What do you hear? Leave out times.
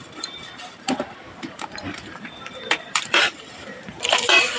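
Metal spatula clinking against a steel bowl and a wok as fried chicken pieces are scooped out and dropped into masala gravy: scattered single clicks.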